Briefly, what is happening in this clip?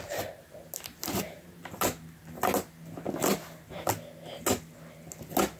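Butter slime clicking and popping as it is kneaded and pressed by hand.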